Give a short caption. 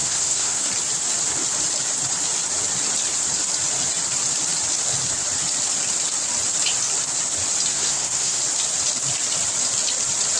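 Very heavy rain pouring onto leaves and into standing water on the ground: a steady, unbroken hiss of falling water.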